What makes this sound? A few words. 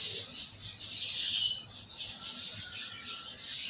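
birds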